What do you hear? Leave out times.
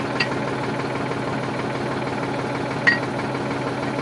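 Sonalika tractor's diesel engine idling steadily at an even, unchanging speed, with a few brief clicks over it, about four of them in the latter half.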